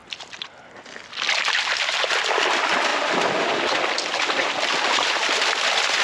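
Two springer spaniels splashing and running through shallow lake water. A quieter moment gives way about one and a half seconds in to loud, steady splashing that goes on to the end.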